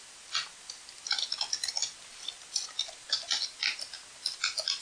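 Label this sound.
computer keyboard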